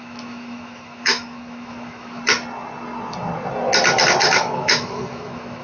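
Bi-xenon projector's high-beam solenoid clicking as its shutter is switched: two single clicks about a second apart, then a quick run of about seven clicks, over a faint steady hum.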